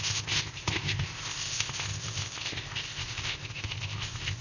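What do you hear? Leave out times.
Fine steel wool wet with boiled linseed oil rubbing over the wooden top handguard of a rifle: a continuous scratchy scrubbing with many small scrapes and clicks, over a low steady hum.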